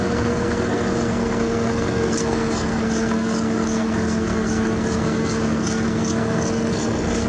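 Heavy diesel machinery running at a steady speed, with a constant hum and a light ticking or clanking repeating about two to three times a second.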